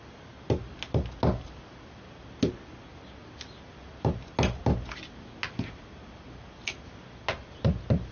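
Rubber stamp mounted on a clear block being tapped onto an ink pad and pressed down onto paper on a wooden tabletop: a string of irregular sharp knocks and taps, some coming in quick pairs and triples.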